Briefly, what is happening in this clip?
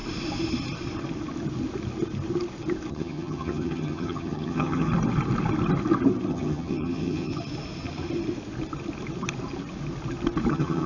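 Scuba diver breathing through a regulator underwater.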